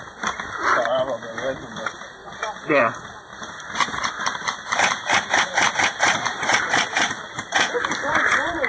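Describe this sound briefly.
Airsoft guns firing.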